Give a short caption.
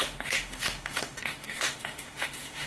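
A deck of tarot cards being shuffled by hand.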